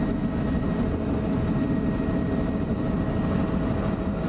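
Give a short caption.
Helicopter cabin noise in flight, heard from inside: a steady, loud, deep rotor and engine rumble with several constant high whining tones on top, unchanging throughout.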